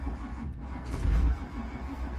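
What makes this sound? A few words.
engine cranking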